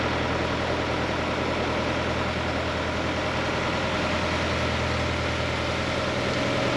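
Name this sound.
boat engine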